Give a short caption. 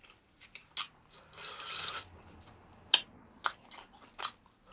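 A person chewing and biting into spicy chicken, with crunching and wet mouth clicks coming in irregular bursts.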